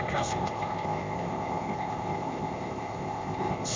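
Steady hiss and roar of a pressurized Coleman lantern burning in a small shelter, with a brief burst of higher hiss near the end.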